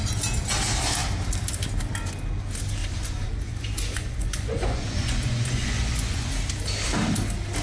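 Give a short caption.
Small parrots feeding at a seed dish: scattered crisp clicks and rattles of beaks cracking and picking through seed, over a low steady hum.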